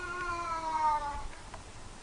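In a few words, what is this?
cat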